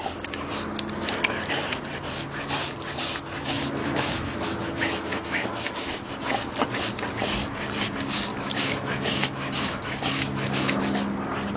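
Siberian husky licking the bristled pad of an OraPup tongue cleaner: a quick, irregular series of licks, a few per second, its tongue rubbing and scraping over the bristles.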